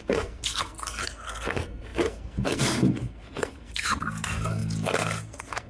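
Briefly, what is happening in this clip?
Hard freezer frost being crunched: a dense, irregular run of sharp, crisp crunches.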